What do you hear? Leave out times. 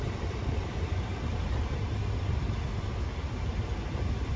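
Mack Titan semi truck's diesel engine and road noise, a steady low rumble while driving at low speed.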